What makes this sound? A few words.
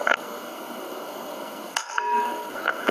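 air rifle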